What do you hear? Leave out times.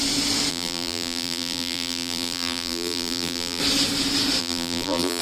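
Penne in red sauce sizzling in a hot frying pan as it is stirred with a silicone spatula, over a steady hum.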